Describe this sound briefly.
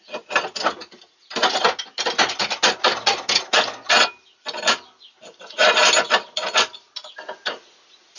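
Steel parts of a homemade drill press vise clinking and clicking as they are handled and fitted together.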